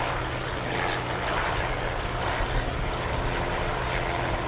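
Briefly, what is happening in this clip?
A Piper PA-31 Chieftain's twin turbocharged six-cylinder Lycoming piston engines and propellers running steadily at low taxi power.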